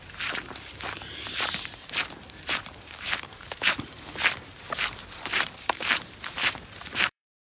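Footsteps walking along a dirt forest trail, about two steps a second, cutting off abruptly just before the end.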